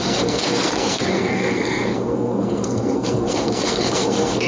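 A spatula stirring thick banana bread batter in a metal baking pan: faint, irregular scrapes and soft squishes.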